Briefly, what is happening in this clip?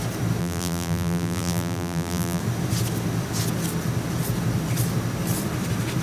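Fingers pressing and smoothing soft purple-potato cookie dough around a ball of sweet potato paste filling. The sound is a series of short, faint rubbing scrapes. A steady low hum sits underneath.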